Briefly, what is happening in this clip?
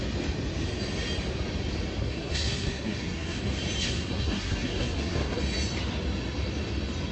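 Norfolk Southern diesel freight locomotive blowing its multi-chime air horn in long blasts.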